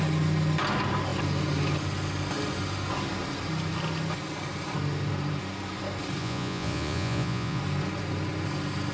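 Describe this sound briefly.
Caterpillar hydraulic excavator's diesel engine running steadily under load as it demolishes a house, its note shifting as the machine works. Several crashes of the building breaking apart.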